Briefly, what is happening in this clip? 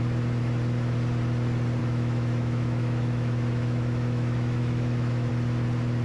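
Steady drone of a single-engine aerobatic plane's piston engine and propeller in level cruise, heard loud inside the cockpit: one strong low hum with fainter steady tones above it, unchanging throughout.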